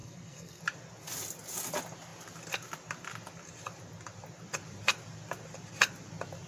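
Knife whittling a hickory axe handle: quiet, irregular clicks and short scrapes as the blade cuts shavings from the wood.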